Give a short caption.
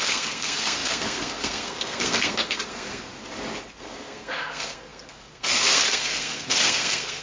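Plastic wrapping bag and tulle fabric rustling and crinkling as a wedding dress is unpacked by hand.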